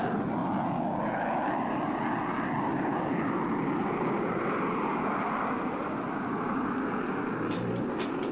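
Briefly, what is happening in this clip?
Twin J79 jet engines of an F-4 Phantom running at high power: a loud, steady rushing roar whose pitch slowly swells and falls.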